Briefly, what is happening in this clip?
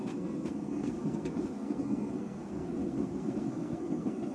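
Steady rushing noise of a forge running, with a few faint clinks of metal.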